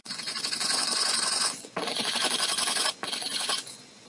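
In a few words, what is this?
pencil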